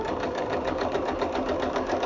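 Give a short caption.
Household electric sewing machine edge-stitching the folded hem of stretchy knit pants, its needle running in a fast, even rhythm.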